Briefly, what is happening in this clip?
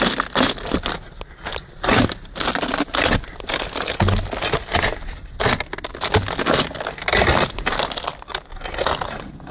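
Thick bark being pried and peeled off a ponderosa pine log with a flat-bladed steel tool. The bark tears, cracks and scrapes in an irregular run of rips, a few of them much louder, as a large slab comes away.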